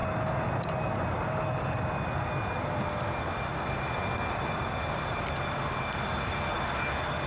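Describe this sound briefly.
Boeing 777 airliner on final approach, its twin engines running at approach power: a steady rush with a faint steady whine over it.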